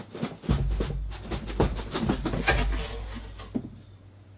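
Corrugated cardboard card cases being handled and stacked on a table: a quick run of knocks, scrapes and bumps for about four seconds, then it goes quiet.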